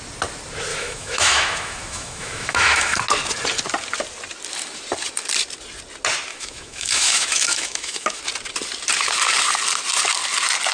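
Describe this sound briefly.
Hatchet blows splitting kindling on a wooden stump: a string of sharp, irregular knocks as the blade strikes and splits the wood.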